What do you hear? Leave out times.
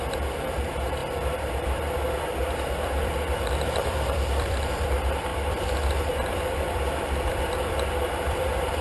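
Steady rush of wind and rolling road-bike noise from inside a racing pack, with wind buffeting the microphone of a handlebar-mounted camera and a low hum from tyres and drivetrains.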